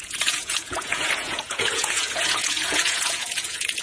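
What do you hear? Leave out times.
Hands washing chopped chicken in a metal pot of water: water sloshing and splashing and wet meat squelching as it is stirred and squeezed, in bursts with quieter pauses.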